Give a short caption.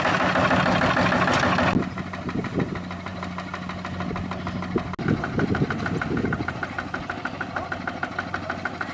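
Single-cylinder diesel engine of a Kubota two-wheel walk-behind tractor running hard with a rapid knocking beat as it works in deep mud.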